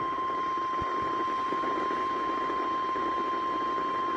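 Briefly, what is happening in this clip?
NOAA Weather Radio warning alarm tone (the 1050 Hz attention signal) playing from a RadioShack weather radio's speaker, a single steady high beep announcing a flash flood warning.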